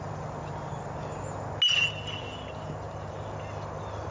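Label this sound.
baseball bat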